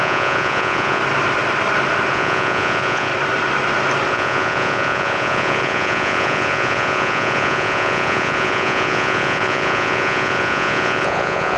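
Fire-hose water jets spraying and a fire engine's pump engine running, heard as one steady, dense rushing noise with a low hum under it.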